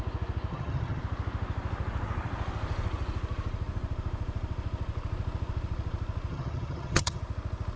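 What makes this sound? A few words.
motorbike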